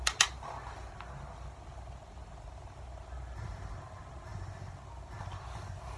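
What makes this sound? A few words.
click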